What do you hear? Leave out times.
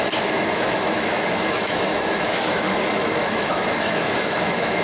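Steady rushing noise at a tabletop grill with its overhead exhaust hood.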